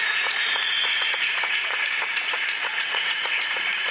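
Theatre audience applauding: many hands clapping in a steady, sustained round.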